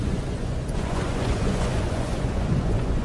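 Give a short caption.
Steady rushing water noise with a deep rumble underneath and a few faint ticks.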